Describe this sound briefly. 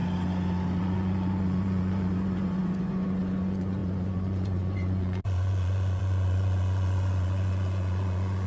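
Cummins K19 diesel engine of a repowered John Deere 8970 tractor, running steadily with a low, even hum.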